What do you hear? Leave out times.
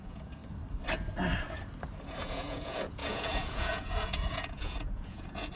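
Concentric hydraulic clutch slave cylinder being worked out of the bellhousing by hand, with its fluid line dragged after it.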